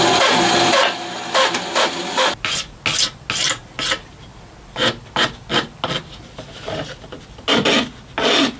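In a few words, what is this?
file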